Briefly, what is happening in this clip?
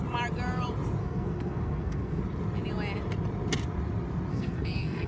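Steady road and engine noise inside the cabin of a moving car, a constant low rumble.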